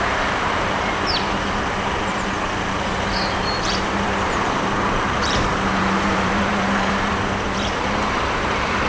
M. K. Čiurlionio g., Kaunas, Lithuania - Train station - near a train getting ready to leave
Long recording of a train station atmosphere. The train is getting ready to leave, periodically producing various sounds. A few people go by, entering or exiting the train. At the end, an old man takes a phone call near the recorder. Recorded with ZOOM H5.